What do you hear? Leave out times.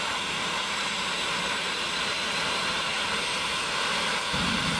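Airbus H145 rescue helicopter's turbine engines starting up, a whine that rises steadily in pitch.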